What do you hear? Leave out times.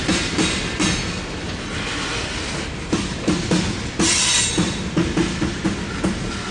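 Loaded freight cars rolling slowly past: a steady rumble of steel wheels on rail, with bursts of clacking as wheelsets cross rail joints.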